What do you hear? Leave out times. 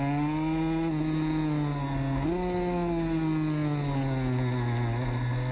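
KTM 85 SX two-stroke single-cylinder engine at race speed.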